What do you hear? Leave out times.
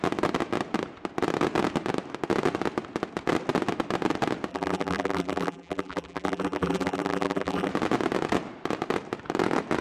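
Aerial fireworks shells exploding in a dense, rapid barrage, the bangs running into one another without a break.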